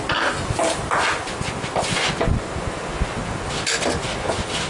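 A hand mixing roasted semolina with curd in a stainless-steel bowl: irregular rubbing and scraping of the damp grains against the bowl, with a few sharp clicks.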